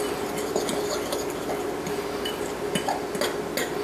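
Metal fork stirring dry flour and baking powder in a glass bowl: soft scraping with scattered light ticks where the fork touches the glass, a few of them sharper in the second half.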